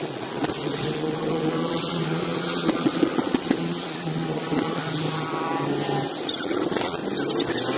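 A car driving in city traffic, heard from inside the cabin: its engine hums steadily under road noise, with other vehicles around it.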